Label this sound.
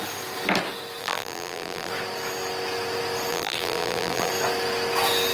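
knocking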